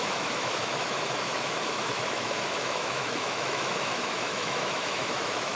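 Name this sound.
stream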